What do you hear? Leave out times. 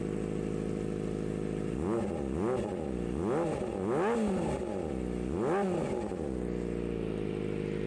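Kawasaki ZX-25R's inline-four engine idling through a custom Austin Racing-style slip-on exhaust.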